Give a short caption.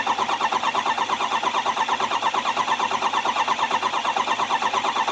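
2005 Ford 6.0 Power Stroke V8 turbo-diesel cranking on its starter with a steady, even, rhythmic pulse.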